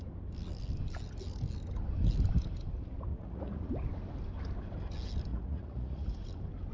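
Spinning or baitcasting fishing reel being cranked, its gears whirring, over steady wind and water noise on a small boat.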